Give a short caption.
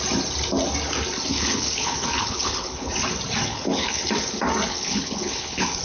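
Small onions, garlic and dried sundakkai frying in oil in a kadai: a steady sizzle, with the flat spatula scraping and knocking against the pan at irregular moments as they are stirred.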